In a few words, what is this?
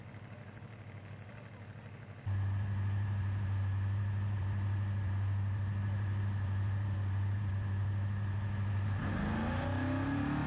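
race truck engine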